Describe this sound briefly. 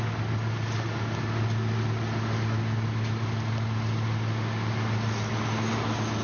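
Heavy diesel engines of a road paver and the dump truck feeding it running steadily, a constant low engine hum.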